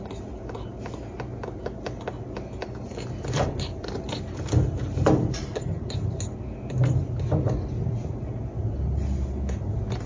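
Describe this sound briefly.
Moluccan cockatoo digging and chewing in shredded bedding and toys on a cage floor.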